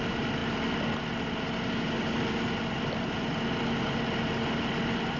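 Fire apparatus diesel engines running steadily, a constant loud drone with a steady hum.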